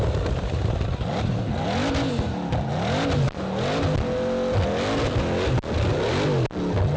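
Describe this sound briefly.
Twin-turbo Chevrolet LSX 376 V8 in a Nissan Silvia S14 driven hard, revving up and down again and again.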